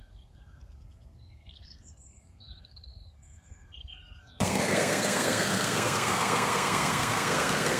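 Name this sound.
rushing noise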